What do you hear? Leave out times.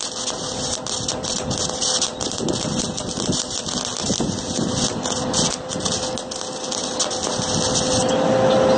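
Gasless arc welding on stainless steel tube: the welding arc crackles and pops irregularly.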